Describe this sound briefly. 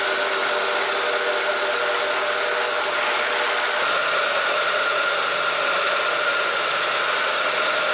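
Vertical milling machine running steadily, its face-mill cutter taking a cut about 5 mm deep across the top of a steel railroad-rail anvil's horn, with several steady tones over the machine noise.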